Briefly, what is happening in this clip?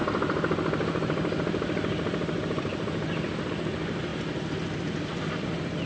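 Outdoor ambience beside a pond.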